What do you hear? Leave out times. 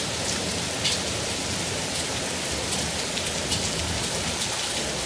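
Heavy rain falling steadily, with scattered sharp ticks of single drops striking close by.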